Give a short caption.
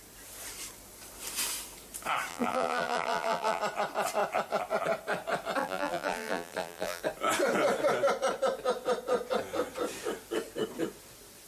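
Loud laughter in two long bouts of rapid, pulsing ha-ha sounds.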